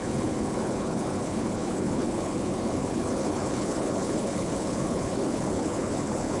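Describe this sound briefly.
Cessna 208 Caravan's PT6A turboprop engine and propeller running steadily, heard from inside the cockpit on the approach to landing. It makes a constant dense rumble with a faint high whine.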